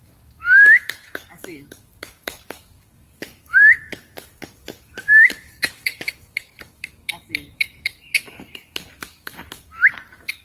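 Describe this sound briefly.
Four short upward-sliding whistles, each rising to a high note, over a steady run of light crunching clicks of feet on gravel.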